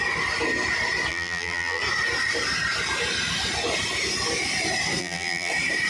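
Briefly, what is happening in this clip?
Sawmill machinery running steadily, with a sustained high whine over a fast, even low rattle.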